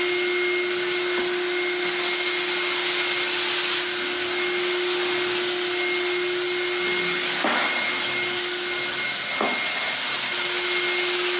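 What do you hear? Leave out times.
Carpet extraction machine's vacuum pulling water up through the cleaning wand as it is drawn over carpet, a steady hissing suction with a held tone.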